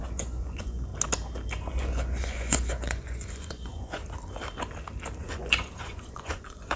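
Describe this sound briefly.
Close-miked eating sounds: wet chewing, lip smacking and crunching as rice and chicken curry are eaten by hand.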